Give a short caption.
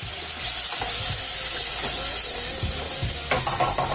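Rice frying in a hot pan: a loud sizzle that comes on suddenly and slowly dies down.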